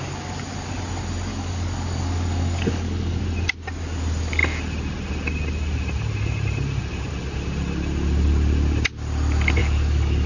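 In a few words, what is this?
engine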